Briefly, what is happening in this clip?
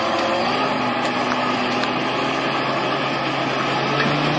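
John Deere 8330R tractor's six-cylinder diesel engine running while it pulls a tillage implement.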